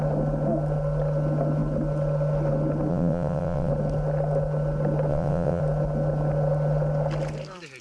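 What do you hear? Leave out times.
A boat's engine heard underwater as a steady low drone.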